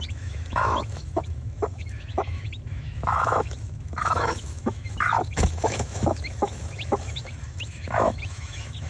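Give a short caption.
Brooding gamefowl hen clucking over her newly hatched chicks: short, irregular clucks.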